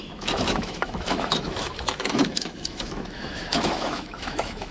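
Irregular splashing and knocks of water against a small aluminum boat's hull as a hooked brown trout thrashes at the surface beside the boat.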